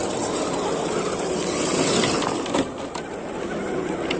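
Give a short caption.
Electric RC rock crawler trucks driving over loose rock: a continuous motor and gear whir, with stones crunching and clicking under the tyres.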